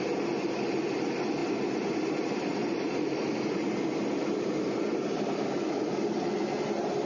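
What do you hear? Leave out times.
Motorised grape crusher-destemmer running steadily, a continuous machine drone while grapes are fed into its steel hopper.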